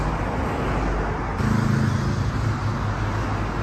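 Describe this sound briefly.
Busy road traffic with trucks and cars passing close by. The low diesel engines of the medium and heavy trucks run under steady tyre and road noise, swelling as each truck goes past.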